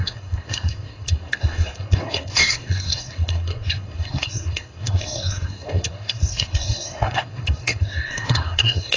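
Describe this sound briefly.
Metal spoons clinking and scraping against ceramic bowls and plates in irregular sharp clinks, with a low rumble underneath.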